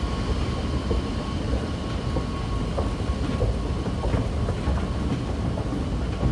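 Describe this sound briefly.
Long escalator running: a steady mechanical rumble with a thin, constant hum above it.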